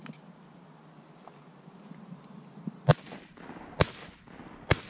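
Three shotgun shots fired in quick succession, about a second apart, each a sharp loud crack with a short echo off the marsh.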